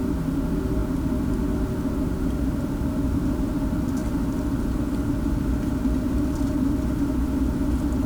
found object: rusty bucket in little streamlet. microphones placed inside...
4 November, 16:17